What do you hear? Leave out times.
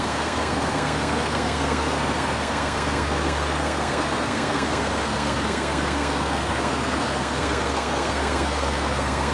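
Rushing water of a rocky stream cascading over boulders, a steady rush with a low rumble.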